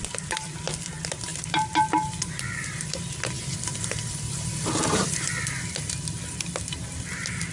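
Irregular sharp crackles and pops, a few a second, over a low steady background: a wood fire burning under a clay cooking pot while the tomato masala fries in oil inside it.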